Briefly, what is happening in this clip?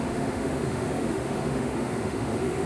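A large round Mongolian-grill griddle cooking a pile of noodles and vegetables gives a steady hiss and rumble, with no sharp knocks or breaks.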